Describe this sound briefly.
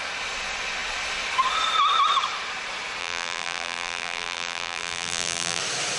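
Steam tank locomotive hissing steam at a stand.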